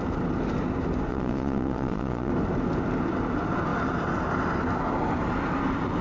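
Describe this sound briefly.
Steady road noise inside a car driving at highway speed: tyre noise on the pavement with a low engine hum.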